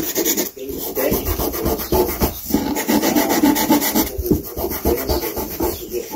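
Drawing pencil scratching and rubbing on paper in short, uneven strokes.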